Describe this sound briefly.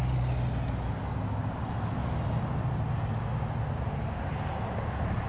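Road traffic.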